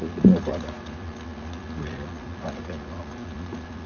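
Low, steady hum under faint voices, with a short louder burst of voice about half a second in.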